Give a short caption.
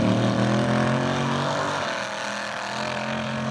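Mud bog truck engine revving hard through a mud pit, its pitch climbing and dropping several times, over a steady rush of spinning tires throwing mud.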